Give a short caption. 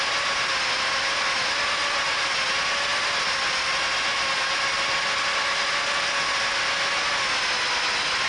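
Micro FPV quadcopter's 1104 7500kv brushless motors spinning Gemfan 3018 props: a steady whine over hiss, its pitch dipping and rising briefly several times as the throttle changes.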